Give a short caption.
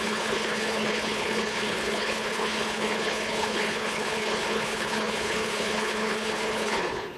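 NutriBullet blender motor running steadily at full speed, blending a watery dressing of pumpkin seeds, hemp hearts and citrus juice.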